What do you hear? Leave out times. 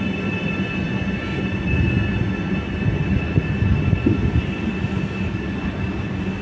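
A Trenord ETR 521 "Caravaggio" double-deck electric multiple unit running past. There is a steady high whine over the rumble of wheels on rail.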